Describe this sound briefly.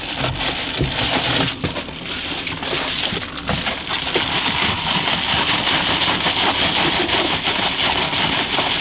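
Curtains being drawn back and a reflective foil window screen being taken down inside a camper van.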